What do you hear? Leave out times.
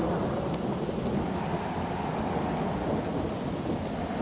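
Thunder breaking suddenly and rolling on in a long, uneven rumble over a steady hiss of rain: a thunderstorm recording.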